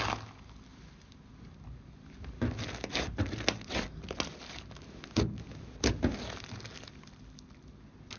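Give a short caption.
Thick glossy slime mixed with small foam beads being squeezed, folded and stretched apart by hand, giving runs of sharp sticky pops and crackles.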